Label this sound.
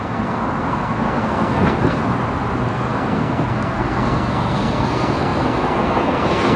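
traffic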